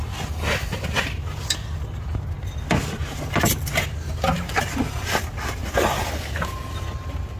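Hands fitting a serpentine belt around the engine pulleys and belt tensioner: irregular clicks, taps and knocks of belt and metal parts, the sharpest about two and a half seconds in, over a steady low rumble.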